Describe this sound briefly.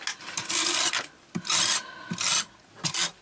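Paper rubbing on card stock: a dozen or so short scraping strokes at an uneven pace as a die-cut paper panel is worked and pressed flat by hand.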